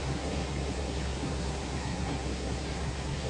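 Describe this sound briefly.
A 2012 Gillig Advantage low-floor city bus's engine heard from inside the cabin.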